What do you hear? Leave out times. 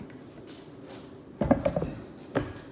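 A few light knocks and clatters of things being handled on a kitchen counter.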